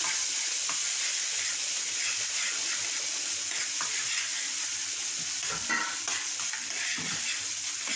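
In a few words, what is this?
frying pan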